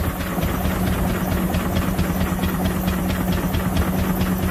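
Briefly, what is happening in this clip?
George White steam traction engine running steadily, with steam hissing and a fast, even exhaust beat.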